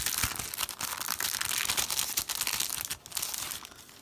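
Clear plastic packaging crinkling and rustling as sticker sheets are handled and slid out, in quick, dense rustles that stop just before the end.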